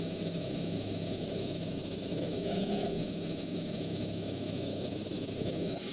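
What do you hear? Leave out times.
ProtoTRAK RMX CNC mill running a center-drilling cycle: a steady high spindle whine over a low hum.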